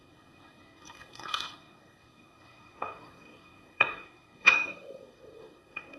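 Green peas poured from a ceramic bowl into an empty stainless steel pot, a brief rattling patter, followed by four sharp knocks of crockery and steel, the third the loudest.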